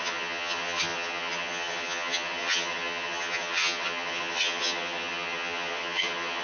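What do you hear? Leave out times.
Irregular sharp clicks and clacks of a Leapers UTG Combat D Grip being handled: its spring-loaded bipod legs snapping open and folding back, and the polymer grip knocking against its rail mount. Some clicks are loud, others faint.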